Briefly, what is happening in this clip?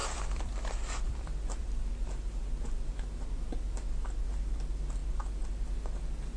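Close mouth sounds of a person chewing McDonald's french fries: clusters of soft wet clicks and smacks coming in several bursts, over a steady low hum.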